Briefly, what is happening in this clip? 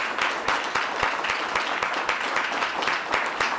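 Audience applauding.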